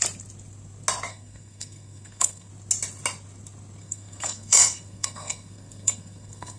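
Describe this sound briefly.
Irregular light clinks and knocks against a metal cooking pot as ingredients are handled in it.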